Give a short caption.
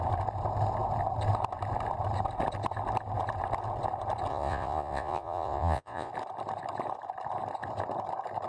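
Downhill mountain bike descending a rough dirt trail: a constant rush of wind and tyres with a rapid clatter of knocks and rattles from the bike over the ground.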